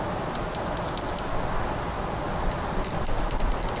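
Light metallic clicks and taps as a steel feeler gauge blade is worked under an engineer's straightedge laid across the machined face of a Ford Pinto's cast-iron cylinder head, checking the head for warping. The clicks come in two spells, the second busier, near the end.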